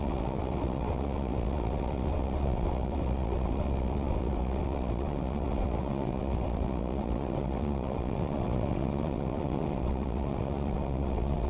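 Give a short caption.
Cessna 172 cabin noise: a steady drone of the piston engine and propeller mixed with rushing air, heard from inside the cockpit.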